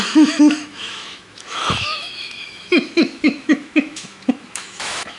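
A man's wordless vocal sounds: a few short pleased "mm" sounds, then a run of quick chuckles, about five a second, in the middle. A sharp knock comes near the end.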